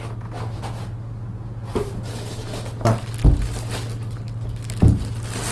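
Plastic wrap crinkling around a Magene T300 bike trainer as it is lifted out of its box and handled, with a few dull thumps, the loudest about three and four and a half seconds in, over a steady low hum.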